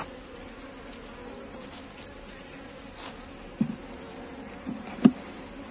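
Honeybees buzzing over the open frames of a small hive, a steady hum. A few short knocks and clicks from handling the hive break in, the sharpest about five seconds in.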